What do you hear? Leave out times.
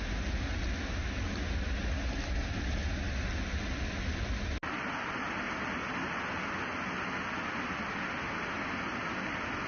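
Wind noise on the microphone.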